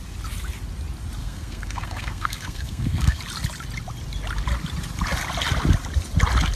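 Wind rumbling on the microphone, with scattered rustles, crackles and snaps of shrubs and dry vegetation being cut and pushed through. The rustling thickens about five seconds in.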